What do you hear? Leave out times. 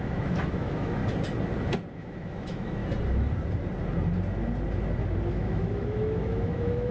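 Scania K94UB bus heard from inside while under way: the 9-litre six-cylinder Scania DC9 diesel and road noise.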